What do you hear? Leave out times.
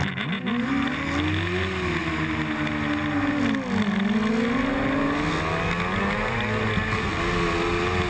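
Racing sidecar outfit's engine at full throttle, heard onboard: its pitch climbs steadily and drops sharply at each upshift, several times over.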